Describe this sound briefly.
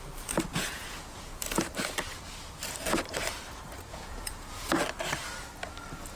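Knife cutting sturgeon into chunks on a wooden cutting board.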